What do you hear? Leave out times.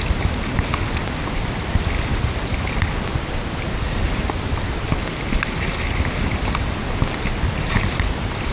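Sea kayak in choppy water.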